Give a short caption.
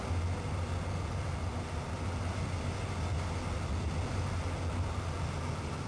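Moving passenger train heard from on board.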